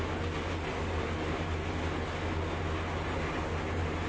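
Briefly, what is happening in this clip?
Tractor engine running steadily, driving a groundnut decorticator (shelling machine), in a continuous loud mechanical drone.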